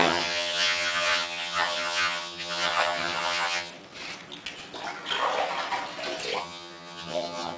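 Water poured from a metal ladle splashing over a grinding mill's stone grinding wheel and into its steel basin, as the mill is washed out. The splashing is loudest for the first four seconds, eases off, and comes again briefly about five seconds in before the sound cuts off suddenly near the end.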